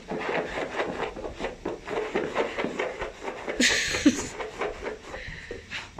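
Hands patting and rubbing on a carpet while a dog noses at them, as soft, irregular taps and scuffs, with a short breathy hiss about three and a half seconds in.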